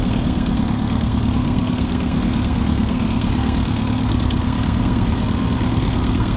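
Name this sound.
airplane engine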